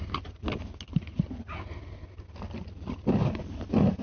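Horse chewing crunchy treats close to the microphone: a run of short, sharp crunches, with two louder, longer sounds about three and four seconds in.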